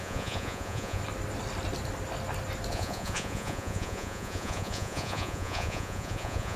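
Close-miked mukbang eating sounds: chewing and wet mouth noises with scattered small clicks as food is picked up by hand, over a low steady hum.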